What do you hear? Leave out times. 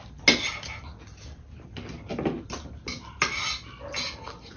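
Forks clinking and scraping against plates as two people eat noodles in a hurry.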